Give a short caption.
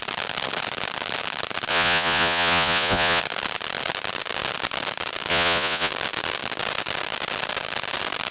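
Cutting Edge Night Party 200-gram firework fountain spraying sparks: a loud, steady hiss thick with rapid crackling clicks.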